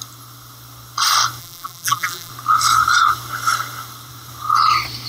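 A man's mouth and breath noises close to a microphone as he pauses, choked up: a quick breath in about half a second in, a few small wet mouth clicks, and faint throat sounds.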